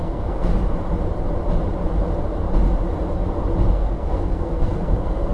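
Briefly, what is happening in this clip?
Running sound of a JR Hokkaido KiHa 40 1700-series diesel railcar under way: a steady low drone from the diesel engine and the running gear, with occasional faint clicks of the wheels over rail joints.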